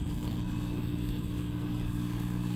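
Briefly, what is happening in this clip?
New Holland 8060 combine harvester running steadily while harvesting rice: a continuous engine drone with the noise of its working machinery.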